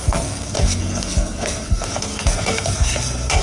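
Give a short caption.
Chopped onions, peppers and tomato paste sizzling in oil in a stainless steel pot, with a steady hiss, while a spoon stirs and scrapes them, knocking against the pot in frequent irregular sharp clicks.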